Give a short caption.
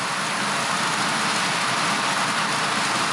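A steady rushing background noise with no voice, growing slowly louder.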